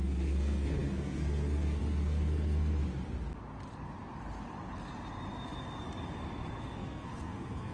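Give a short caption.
City street traffic.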